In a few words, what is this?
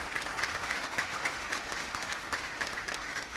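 applause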